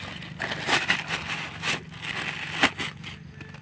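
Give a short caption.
A plastic courier mailer bag being torn and crinkled open by hand, with irregular crackling rustles as the box inside is worked out.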